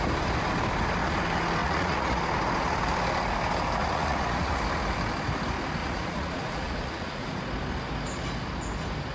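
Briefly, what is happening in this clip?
A GWR Turbo diesel multiple unit pulling away along the platform.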